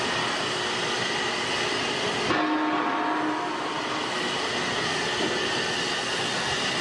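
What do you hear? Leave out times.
CNC router's 9 kW HSD spindle running at high speed with its bit cutting a wooden board: a steady loud whine over a rushing cutting noise, the tone shifting a few times as the cut goes on.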